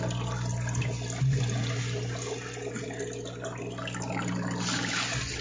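Aquarium filter or pump on a turtle tank running with a steady hum, water trickling and splashing into the tank.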